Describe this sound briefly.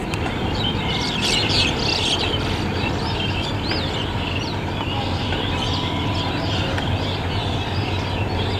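Birds chirping and calling over a steady background hiss.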